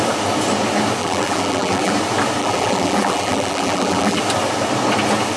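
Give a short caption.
Hoover VisionHD condenser tumble dryer running a bone dry cycle. Its motor and fan run steadily under a faint rhythmic rumble as the drum turns the laundry, with scattered light clicks.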